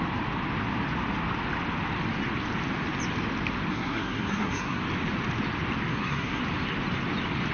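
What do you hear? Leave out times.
Steady rushing of floodwater flowing over and through flattened crop fields.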